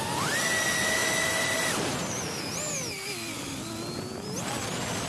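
Brushless motors and propellers of a 3-inch FPV quadcopter, heard through its onboard camera: a high whine over propeller and wind hiss, its pitch jumping up about half a second in, holding, sinking and then climbing sharply again about four and a half seconds in as the throttle changes.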